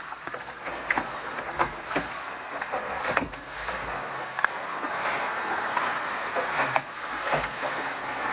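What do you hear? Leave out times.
Water rushing and splashing along the hull of a Contender dinghy sailing hard through chop, with frequent irregular slaps of waves against the hull.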